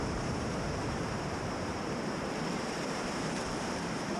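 Steady rushing of whitewater river current around a raft.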